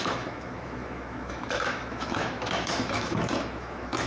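Lipstick tubes and makeup items being handled and rummaged through: a soft click at the start, then a run of small clicks and knocks in the second half.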